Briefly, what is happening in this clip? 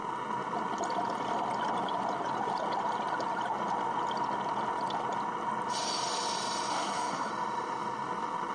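Underwater sound picked up by a GoPro in its housing during a scuba dive: a steady watery wash with a constant hum.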